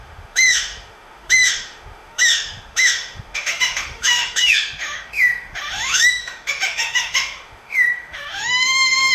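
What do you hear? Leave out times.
Young Alexandrine parakeet squawking while it plays and nips at a finger.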